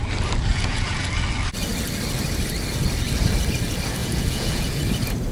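Spinning fishing reel being wound on a feeder rod, a steady whirring of its gears as the line is retrieved.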